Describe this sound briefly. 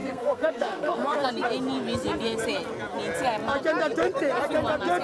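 Several people talking at once in a close crowd: steady overlapping chatter, with no single voice standing out.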